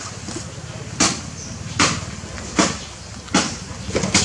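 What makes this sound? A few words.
monkey drinking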